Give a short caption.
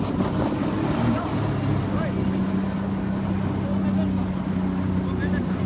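Motorboat engine running steadily under way, a constant low drone, over the rush of churning wake water and wind on the microphone.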